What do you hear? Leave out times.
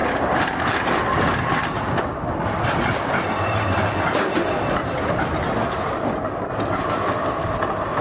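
Older GVB Amsterdam articulated trams running past on street track, their steel wheels clattering over rail joints and points.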